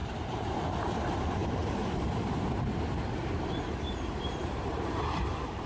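Wind blowing across the microphone as an uneven low rumble, over small waves washing against lava rocks at the shoreline.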